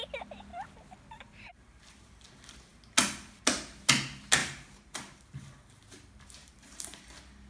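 Hands squeezing and pressing a large wad of pink slime on a wooden table, giving a run of about six sharp, loud smacks roughly half a second apart, starting around the middle.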